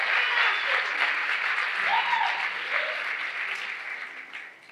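Church congregation applauding, the clapping thinning out and dying away near the end.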